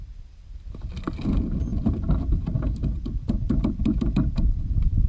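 Kayak moving through water: small splashes and lapping against the hull, coming thicker and louder from about half a second in, over a steady low rumble of wind on the microphone.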